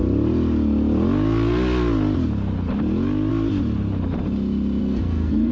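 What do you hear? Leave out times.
ATV engine running under load.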